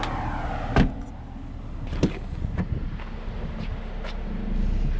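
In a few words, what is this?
car door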